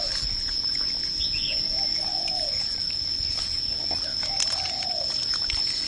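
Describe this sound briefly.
Outdoor ambience.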